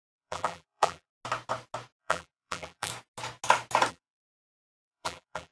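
Small Phillips screwdriver turning a tiny screw out of a MacBook Pro's memory access panel: a quick run of short clicks and scrapes for about four seconds, a pause, then two more near the end.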